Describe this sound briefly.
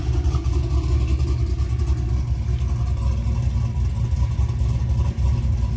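Cammed 370-cubic-inch LS V8 truck engine running steadily with a choppy, uneven low rumble through its dual 3-inch exhaust.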